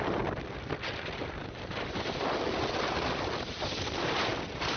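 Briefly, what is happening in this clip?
Strong gusting wind buffeting the microphone over rough seas rushing and breaking along a ship's hull.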